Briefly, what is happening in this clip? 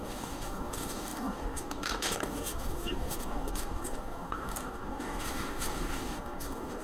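Pokémon trading cards being handled: cards sliding and scraping against each other and set down on a playmat, an irregular scratchy rustle with a few sharp clicks.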